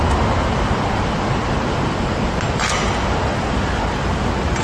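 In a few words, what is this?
socket wrench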